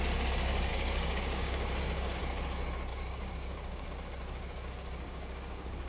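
MAN TGA 26.400 truck's diesel engine idling steadily with a low, even rumble, gradually getting quieter.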